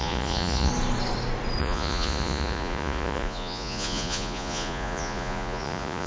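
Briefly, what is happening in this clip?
Wild birds chirping: short, high, scattered calls.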